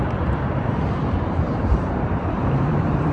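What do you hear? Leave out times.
Road traffic noise: a steady hum of passing cars.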